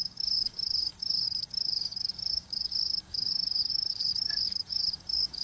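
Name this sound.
cricket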